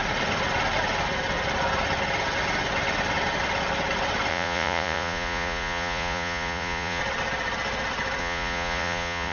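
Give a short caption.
A Hero Passion Pro BS6's single-cylinder fuel-injected engine idling steadily while its idle speed is set by turning the throttle body's RPM screw with an Allen key.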